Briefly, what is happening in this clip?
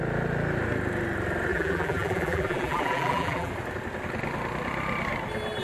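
Motorcycle engine running.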